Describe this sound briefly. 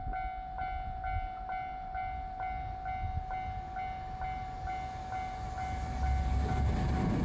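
Level-crossing warning bell ringing in a steady repeating pattern as a train approaches.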